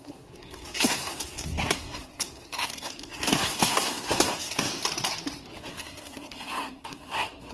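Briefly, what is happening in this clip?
Armoured sword-and-shield fight: steel swords striking shields and plate armour in clusters of sharp clangs and knocks, with short lulls between exchanges.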